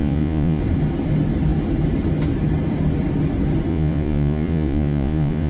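Airbus A320 cabin noise during taxi: the engines at idle and the cabin air give a steady low rumble, with a low hum that wavers about twice a second.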